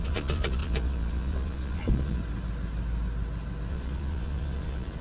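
Ford 6.0 L Power Stroke V8 turbo-diesel running steadily just after starting, heard from inside the cab, with air still being pushed out of its high-pressure oil system. A quick run of sharp clicks comes in the first second and a single thump about two seconds in.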